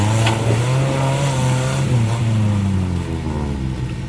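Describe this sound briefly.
Engine of an off-road 4x4 on mud tyres working through deep mud.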